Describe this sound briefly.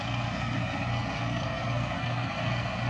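MTZ-80 tractor's four-cylinder diesel engine running steadily under load while driving a PTO-powered Perugini TT-220 mower through grass. The sound grows gradually louder as the tractor comes closer.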